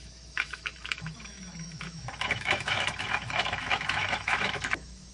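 Ice cubes clinking and rattling against a tall glass as kombucha powder is stirred into iced water with a stirrer: a dense run of quick clinks for about three seconds, starting about two seconds in. Before it, a few scattered light clicks and taps.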